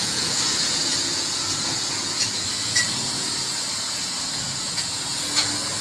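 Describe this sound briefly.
Diesel engine of a loaded light dump truck running at low, steady revs as it crawls along.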